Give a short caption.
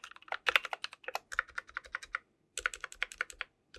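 Typing on a Monstargear Ninja 71 mechanical keyboard in a clear acrylic case, fitted with lubed NovelKeys Cream linear switches with TX switch films and lubed Cherry stabilizers. Runs of rapid keystrokes are broken by short pauses.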